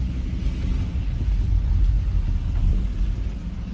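Car engine running with a low, steady rumble, heard from inside the cabin.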